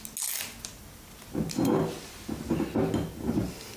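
Hands putting an embossed label on an amber glass spray bottle: a short, sharp peeling sound about half a second in, then a few short rubbing strokes as the label is pressed onto the glass.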